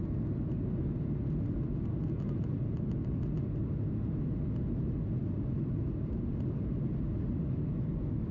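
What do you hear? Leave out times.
Steady low rumble of a Boeing 737-800's CFM56 engines heard inside the cabin from a window seat, even and unbroken throughout.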